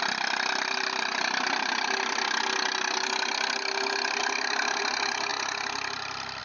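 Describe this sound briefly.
A 1984-model Massey Ferguson tractor's diesel engine running steadily under load while it pulls an 11-tine cultivator.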